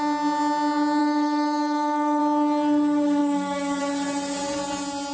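An Indian Railways electric locomotive's horn, held as one long, steady blast whose pitch dips slightly about three seconds in. In the second half the hiss and rush of coaches passing on the next track grows.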